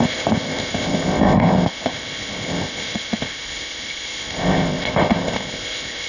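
Handling noise close to the microphone as gloved hands work a baitcasting rod, reel and line: a low rumbling rustle with scattered sharp clicks, swelling louder twice, about one and a half and four and a half seconds in.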